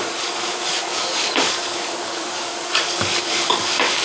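Wooden rolling pin rolling out a stuffed paratha on a flour-dusted stone counter: faint rubbing with about five light, irregular knocks.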